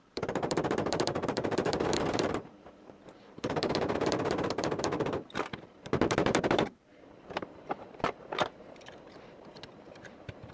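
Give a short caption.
Rapid metal-on-metal tapping on a pin punch set against the can opener's pivot rivet, driving the rivet out to take the opener apart. It comes in three bursts of fast clicks.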